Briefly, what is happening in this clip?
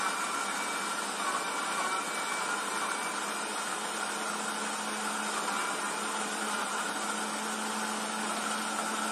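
Countertop blender running steadily at full speed, its motor whining as it purées green corn kernels, sausage and garlic with a little water into a thick paste.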